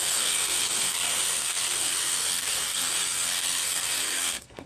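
Cordless electric ratchet running continuously as it spins a bolt on the hybrid's A/C compressor, stopping about four and a half seconds in.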